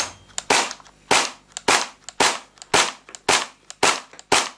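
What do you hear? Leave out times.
Tanio Koba VP70 airsoft replica pistol fired repeatedly.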